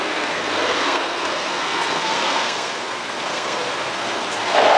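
A vintage convertible car driving past over grass: a steady rushing of engine and tyres that swells loudest for a moment about four and a half seconds in as it passes close.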